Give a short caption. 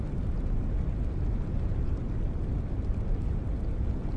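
Steady low rushing noise with no tone, beat or pause: the masking sound laid over a subliminal affirmation track.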